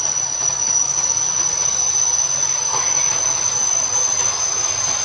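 Insect drone: one steady, unbroken high-pitched tone.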